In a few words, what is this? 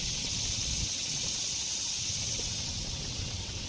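insects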